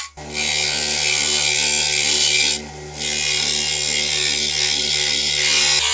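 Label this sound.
polishing motor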